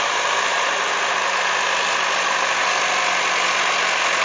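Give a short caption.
John Deere 6430 Premium tractor's four-cylinder diesel running under load while pulling a Kverneland four-furrow reversible plough through the soil; it grows louder as the tractor passes close and fades as it moves away.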